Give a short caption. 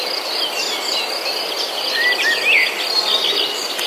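Birds chirping in bursts of short, high, falling peeps that come and go several times, over a steady high-pitched insect-like buzz.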